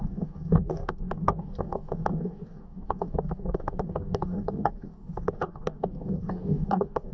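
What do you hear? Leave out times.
Stand-up paddleboarding on a river: paddle strokes splashing through the water and water slapping against the board, with many small irregular knocks and a steady low rumble underneath.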